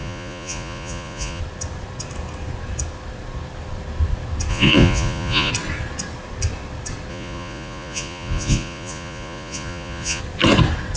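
Light, irregular clicking with three louder knocks, about four and a half seconds in and twice near the end, from baseball cards being handled close to a computer's microphone.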